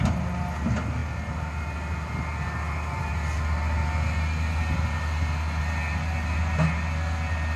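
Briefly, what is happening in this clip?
Diesel engine of a Daewoo 130W-V wheeled excavator running steadily under load, with a higher whine over its low drone.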